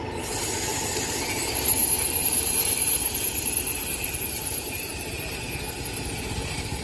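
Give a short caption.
Hydraulic radio-controlled scale excavator (Kobelco SK350 model) working, its pump and motors giving a steady rasping whir.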